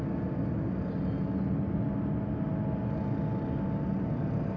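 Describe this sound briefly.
Steady engine and tyre drone of a moving car, heard from inside the cabin.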